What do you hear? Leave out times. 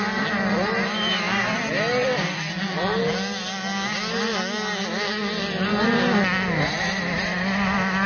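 Several 85cc two-stroke motocross bikes racing on a dirt track, their engines revving up and down in pitch, over a steady low drone.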